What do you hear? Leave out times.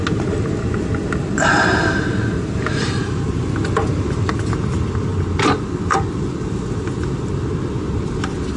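Scattered light clicks and taps.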